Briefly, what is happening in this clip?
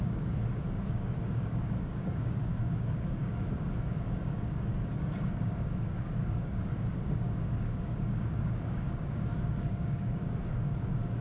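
Steady cabin noise inside a Boeing 787-9 airliner in flight: a constant low rumble of airflow and engines with a thin steady hum above it and a few faint ticks.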